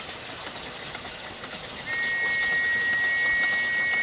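Narrow-gauge steam locomotive's whistle giving one long, steady two-tone blast, starting about halfway through, over a steady hiss.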